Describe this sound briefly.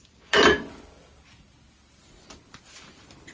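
Small handling sounds from brush-and-paper painting: scattered light ticks and taps.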